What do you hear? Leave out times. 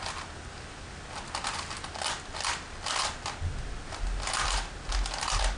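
Plastic 3x3 speedcube being turned as fast as possible through the first two layers (F2L) of a speedsolve.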